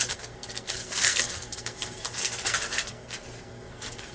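Trading cards and their pack being handled: short, irregular rustling and scraping as cards are slid out of a pack of 2016 Topps Tier One baseball.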